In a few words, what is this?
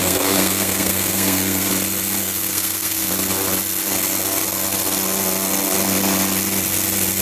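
pressure washer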